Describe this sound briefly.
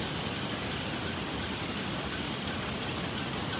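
Several rapier looms with jacquard heads running together at high speed: a loud, steady mechanical clatter of very rapid beats, too fast to count.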